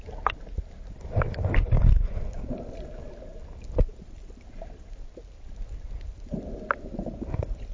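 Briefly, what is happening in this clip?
Underwater sound through a camera housing just below the surface: water sloshing and gurgling.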